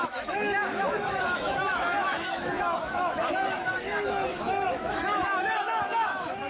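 A packed crowd of fans shouting and calling out at once, many voices overlapping into one continuous din.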